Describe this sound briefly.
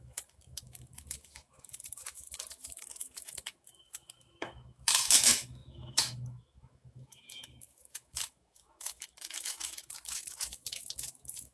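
Clear cellophane wrapper crinkling and crackling in irregular bursts as it is folded and gathered around a marshmallow on a stick.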